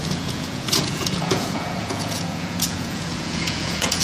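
Screwdriver working the metal terminal screws of a magnetic contactor, giving a few sharp metallic clicks about one, one and a half and three seconds in, over a steady low background hum.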